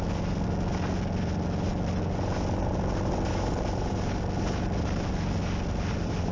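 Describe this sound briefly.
Harley-Davidson Street Glide's V-twin running steadily at cruising speed under way, with wind rushing over the microphone.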